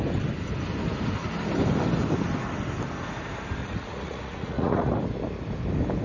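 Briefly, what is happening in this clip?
Tractor engines running as a convoy of farm tractors drives past, mixed with road traffic noise.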